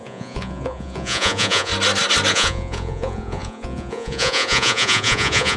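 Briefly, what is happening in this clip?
Sandpaper rubbed rapidly back and forth by hand over the cut corners of a small steel plate made from slotted angle iron, smoothing off the sharp edges. The rubbing comes in several spells with short pauses between.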